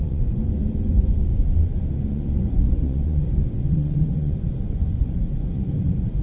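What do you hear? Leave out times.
Machinery of a mechanical multi-storey car park running as the car pallets move through the lift shaft.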